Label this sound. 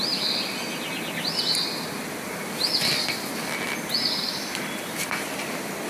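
bird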